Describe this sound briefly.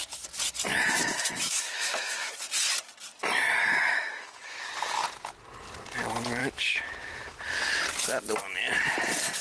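A stiff hand brush scrubbing the oil-coated sheet-metal base pan of an air-conditioning condenser unit, in quick repeated back-and-forth strokes.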